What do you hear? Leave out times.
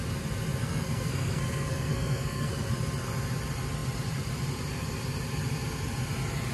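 A 2002 Goodman gas furnace running on a heat call: its draft inducer motor hums steadily and the lit gas burners rush. The pressure switch has closed now that its dirty passage has been cleaned out.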